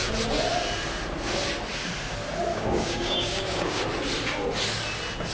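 Blackboard duster rubbing back and forth over a chalkboard, erasing chalk writing in a run of faint repeated strokes.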